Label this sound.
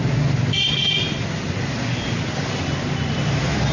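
traffic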